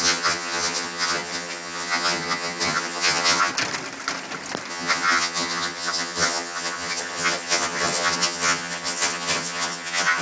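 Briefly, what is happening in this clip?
Rainwater overflowing from a blocked downpipe hopper and split pipe, splashing and dripping down a brick wall.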